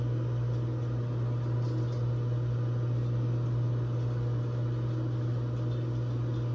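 Honeywell 802360JA zone valve power head motor humming steadily at a low pitch, powered but not turning: the ball valve it drives is frozen.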